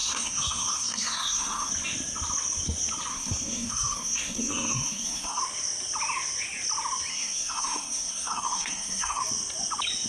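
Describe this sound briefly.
Rural outdoor ambience: a steady, high insect drone of crickets.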